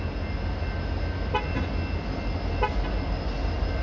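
Alaska Railroad diesel locomotive pulling a passenger train slowly toward the listener: a steady low rumble with constant high tones over it, and two short pitched blips just over a second apart.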